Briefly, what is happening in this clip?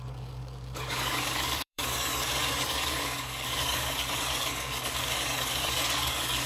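Electric hand mixer running steadily, its beaters whisking egg batter in a glass bowl.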